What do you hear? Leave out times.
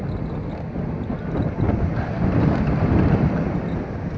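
Roller coaster ride heard from on board: the train rumbling along the track with wind noise on the microphone, swelling and easing several times, with a few sharp clicks.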